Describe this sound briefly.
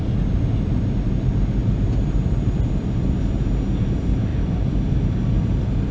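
Steady cabin noise inside a Boeing 737-800 in flight: the deep, even roar of airflow and its CFM56 turbofan engines, with faint thin high whines that slowly creep up in pitch.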